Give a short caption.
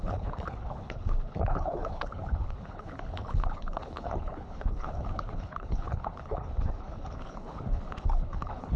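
Fast floodwater gurgling and splashing against an inflatable kayak's hull as it drifts downstream, with an uneven low rumble and many scattered sharp ticks of raindrops on the camera housing.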